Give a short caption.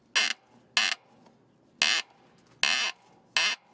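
Hand ratchet wrench worked on a bolt.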